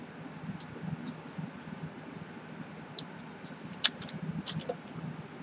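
Scissors snipping and a plastic bag crinkling under the hands: a scatter of small clicks and rustles, busiest around the middle, with one sharper click just under four seconds in.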